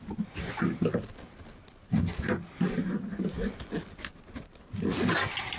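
Painted sheet-metal roofing being bent and pulled into a folded corner with pliers: irregular creaks, clicks and knocks of the metal, with a short scraping rustle about five seconds in.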